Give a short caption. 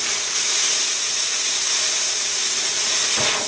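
Scraping and knocking as a metal band is worked around a steel water-heater tank to mark a cut line.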